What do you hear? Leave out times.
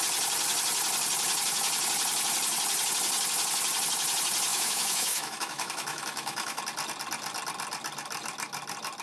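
Homemade model steam engine's crank, piston and valve gear turning fast, a rapid mechanical clatter with a loud hiss.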